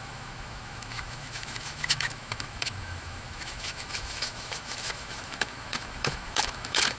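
Clear plastic utensil cutting into and prodding a charred banana on a paper plate: faint small ticks, then a quick run of four sharp clicks near the end.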